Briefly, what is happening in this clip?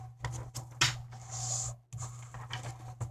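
Rustling and handling noises close to the microphone, with several sharp clicks.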